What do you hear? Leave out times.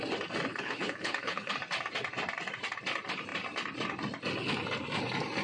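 Stone crusher running under load.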